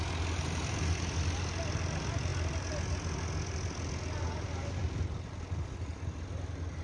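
Diesel farm tractor engine idling steadily, a continuous low hum.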